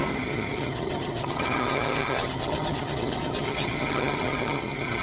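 Sanding stick rubbed quickly back and forth against a small plastic model wheel part, a faint dry scratching at about eight or nine strokes a second that starts about a second in and stops near four seconds.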